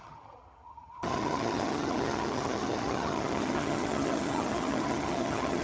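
Hot air balloon propane burner firing: a loud, steady roar that starts suddenly about a second in.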